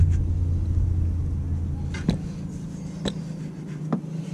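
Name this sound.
vehicle engine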